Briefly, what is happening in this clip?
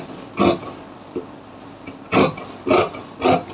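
Fabric shears cutting through fabric around a paper pattern.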